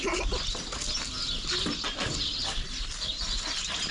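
Scattered short animal calls among small knocks and clicks.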